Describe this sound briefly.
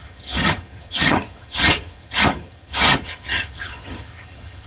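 Knife chopping pancar greens on a board.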